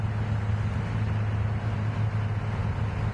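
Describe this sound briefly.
A boat's engine running steadily with a low, even hum, under the rush of water along the hull.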